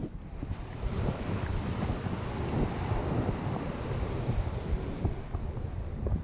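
Surf washing over jetty rocks, with wind buffeting the microphone in a steady, uneven rumble.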